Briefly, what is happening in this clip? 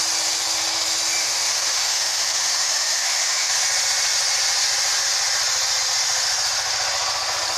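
Sawmill band saw running and cutting through rain tree timber: a loud, steady high-pitched whine and rasp of the blade in the wood, unbroken throughout.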